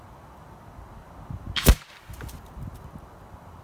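A single sharp crack about two seconds in from a shot of a .30 calibre Rapid Air Weapons air rifle, heard from the target end of a 75-yard range, followed by a few faint ticks. Gusty wind rumbles on the microphone throughout.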